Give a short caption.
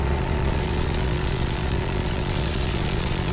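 Vehicle engine running steadily as it drives over a shingle beach track, over a rough rumble of tyres on the stones.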